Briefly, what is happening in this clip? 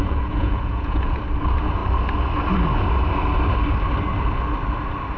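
Motorcycle engine running with road noise while riding, heard from the bike itself.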